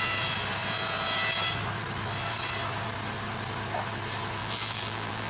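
A steady low engine hum, with a high whine over it that fades out in the first two seconds. A small click about four seconds in and a brief scraping hiss just after.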